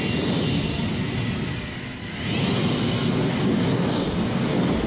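EGO battery-powered backpack leaf blower running loud, a rushing blast of air with a fan whine. About two seconds in it eases slightly, then the motor spins back up with a rising whine.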